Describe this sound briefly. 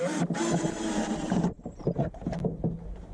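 Cordless drill driving screws into the wooden roof of a birdhouse.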